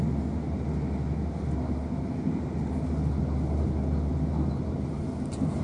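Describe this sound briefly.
A South Western Railway Class 450 electric multiple unit running at speed, heard from inside the passenger carriage: a steady low rumble of wheels on track with a few brief clicks.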